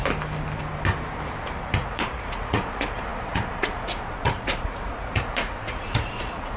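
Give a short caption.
A soccer ball being juggled.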